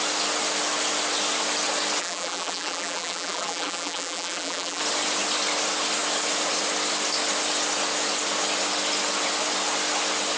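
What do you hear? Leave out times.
Aquarium filtration running.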